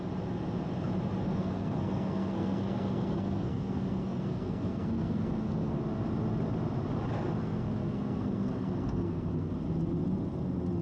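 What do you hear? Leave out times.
Honda Civic Type R's turbocharged 2.0-litre four-cylinder engine heard from inside the cabin, pulling hard at full throttle. Its pitch climbs through the revs and drops at each upshift.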